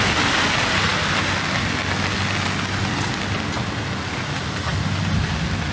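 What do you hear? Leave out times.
Heavy sudden downpour (a 'guerrilla' cloudburst) falling on a street, a dense steady hiss of rain.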